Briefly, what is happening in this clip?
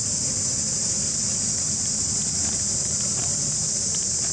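A steady, high-pitched chorus of insects, unbroken throughout, with a few faint ticks and rustles over it.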